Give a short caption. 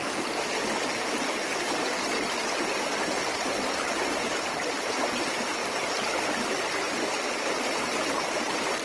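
Rocky stream flowing over stones, a steady, even wash of running water.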